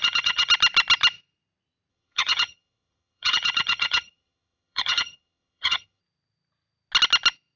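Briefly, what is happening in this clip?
Common flameback woodpecker calling in the hand.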